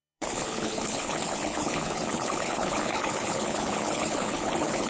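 Chicken in a green masala and water boiling in a pot: a steady bubbling with many small pops, starting abruptly about half a second in.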